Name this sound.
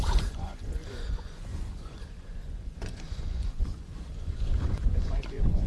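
wind and water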